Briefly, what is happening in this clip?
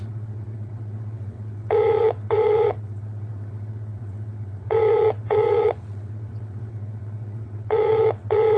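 British double-ring telephone ringback tone through a phone's loudspeaker.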